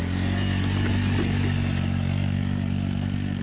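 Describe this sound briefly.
ATV engine running as the quad is ridden over rough ground.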